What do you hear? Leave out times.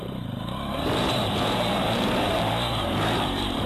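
Enduro motorcycle engines revving hard and unevenly under load as the bikes are worked up a steep rocky climb.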